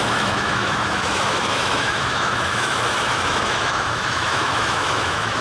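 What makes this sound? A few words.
water waves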